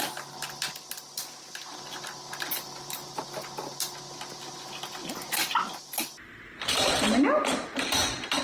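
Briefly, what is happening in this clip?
Scattered light clicks and taps of a screwdriver and plastic parts being handled while an iRobot Roomba 960 robot vacuum is taken apart.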